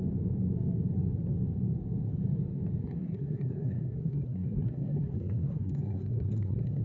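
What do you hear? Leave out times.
Steady low rumble of a car driving, heard from inside the cabin: engine and tyre noise on the road, with a few faint clicks.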